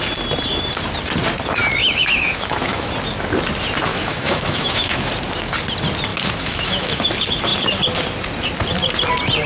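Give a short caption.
Farmyard ambience: short bird calls and scattered light clicks and rustles over a low hiss.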